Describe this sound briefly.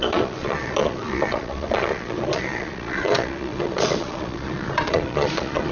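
Irregular plastic clicks and knocks as the PET bottle is fitted onto the nozzle of a Mr Butler soda maker and pushed into position in the machine.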